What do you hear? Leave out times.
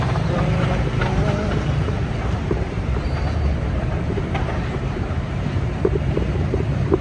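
Busy road traffic: a steady low rumble of car and motorbike engines and tyres, with voices of passers-by heard faintly now and then.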